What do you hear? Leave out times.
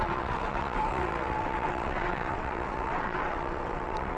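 Steady vehicle and road noise: a dense rumble with a faint, slightly wavering engine hum running through it.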